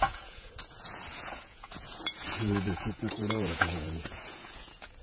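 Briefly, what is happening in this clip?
Metal rake scraping and dragging through dry, partly burnt rubbish and dirt.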